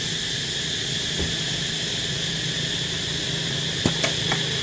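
Steady outdoor background: a constant high insect drone with a low engine-like hum beneath it, and a few faint clicks about four seconds in.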